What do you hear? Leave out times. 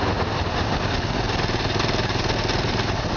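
KTM 690 Duke IV's single-cylinder engine, breathing through an Akrapovic slip-on exhaust with the catalytic converter bypassed, running steadily at a moderate cruise. Wind noise over the microphone rises and falls over the engine sound.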